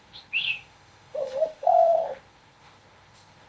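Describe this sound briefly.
Spotted dove cooing.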